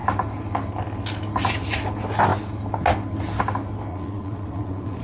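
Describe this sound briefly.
Pages of a hardcover picture book being turned by hand: a run of soft paper rustles and clicks.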